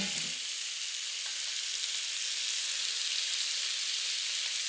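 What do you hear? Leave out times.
Pompano frying in a hot Happy Call non-stick grill pan.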